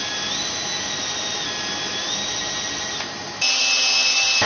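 Cordless drill turning a small bit through metallized epoxy under almost no force, with a vacuum hose drawing off the dust beside the bit; the steady whine steps up and down in pitch. About three and a half seconds in it gets louder and changes tone as a drill bores into the top edge of the part.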